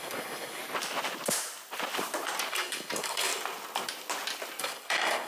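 Footsteps and clanks on a steep metal ladder, with scattered knocks and clicks. A single sharp, loud knock comes about one and a half seconds in and a louder clatter about five seconds in.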